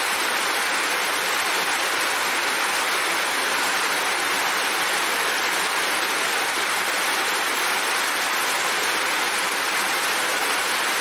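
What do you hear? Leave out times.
Heavy rain falling steadily, with water pouring off a roof's edge: a constant, even hiss with no breaks or separate drops standing out.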